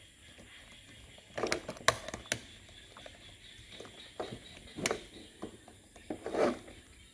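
Hard plastic toy parts clicking and knocking as a toy truck's bed and excavator arm are pressed and fitted together, with a quick cluster of sharp clicks about one and a half seconds in and a few more knocks later.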